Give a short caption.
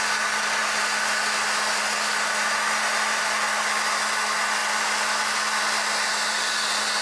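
Blow dryer running steadily while drying a dog's fur: a constant rush of air with a steady motor hum underneath.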